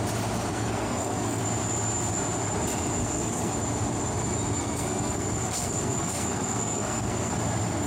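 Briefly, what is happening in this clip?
Steady industrial machinery noise: a constant low hum under an even hiss.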